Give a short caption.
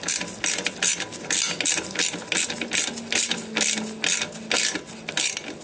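Socket ratchet clicking in quick, steady runs as it tightens exhaust clamp bolts.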